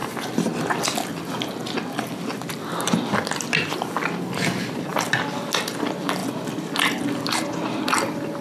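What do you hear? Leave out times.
Close-up chewing and biting of gobi parathas (cauliflower-stuffed flatbread) with curd: a run of irregular wet mouth clicks and lip smacks from two people eating fast.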